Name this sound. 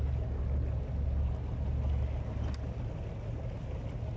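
boat motor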